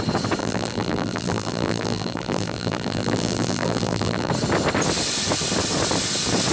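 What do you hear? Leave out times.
Old GE diesel locomotive running along the track, heard from its front end: a steady rumble with constant rattling and knocking of the wheels on the rails, and wind buffeting the microphone.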